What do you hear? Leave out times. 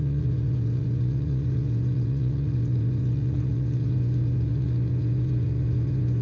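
A steady low electrical hum, even and unchanging throughout.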